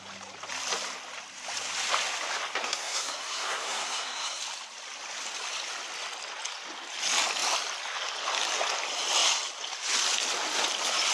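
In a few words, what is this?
boat wake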